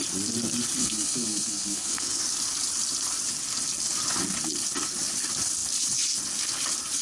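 Water spraying from a firefighter's hose nozzle onto charred wooden ceiling boards and the stove chimney pipe, a steady hiss with spattering and crackle. Muffled voices early on.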